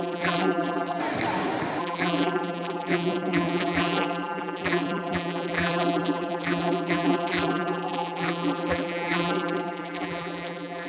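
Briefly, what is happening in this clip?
Badminton rackets striking shuttlecocks in a large, echoing hall.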